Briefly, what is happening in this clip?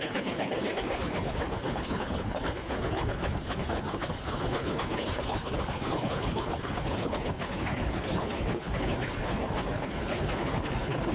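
Durango & Silverton narrow-gauge train running on the rails, a steady rolling noise with the wheels clacking over rail joints.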